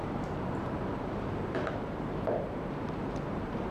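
Steady background hiss with two light clicks about two seconds in, from hands handling the charger case and its parts on a table.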